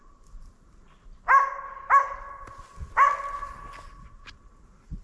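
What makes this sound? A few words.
dog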